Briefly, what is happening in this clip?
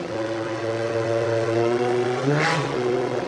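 Two V12 race-car engines in a pit garage. First the Lamborghini Murciélago RS-V's V12 idles steadily and is blipped in quick bursts.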